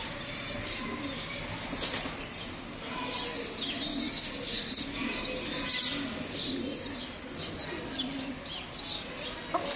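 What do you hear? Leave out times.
Backyard chickens and other birds calling: many short high chirps and clucks scattered throughout.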